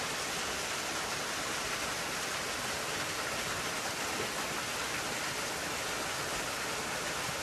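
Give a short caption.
Steady rushing of water tumbling over creek cascades.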